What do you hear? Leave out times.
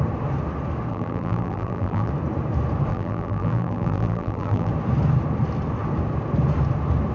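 1985 Cadillac Cimarron heard from inside the cabin while cruising: a steady low engine and road rumble that swells and eases slightly with the driving.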